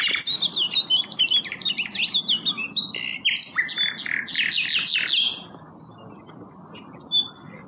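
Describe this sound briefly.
Common nightingale singing.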